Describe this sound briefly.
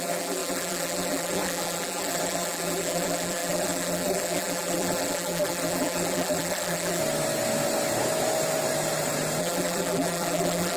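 Walk-behind concrete floor grinder polishing a concrete slab with resin-bond diamond pads, running steadily.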